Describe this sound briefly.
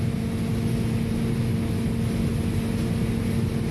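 Steady hum of a pallet roller-conveyor and strapping line running, a constant low machine tone over a noisy drone.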